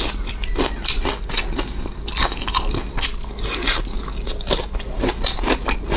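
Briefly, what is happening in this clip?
Close-miked crunching and chewing of crispy fried lotus root slices, a dense run of quick crackling bites and chews.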